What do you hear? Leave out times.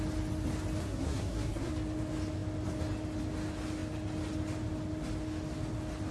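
Freight train of fuel tank wagons rolling past: a steady low rumble with irregular clicks and knocks of the wheels over the track, under a steady hum.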